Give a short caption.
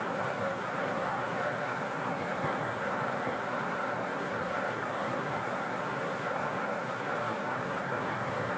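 Lottery draw machine running: numbered balls tumbling and clattering inside a clear acrylic drum as they are mixed, a dense, steady rattle with a faint steady machine tone under it.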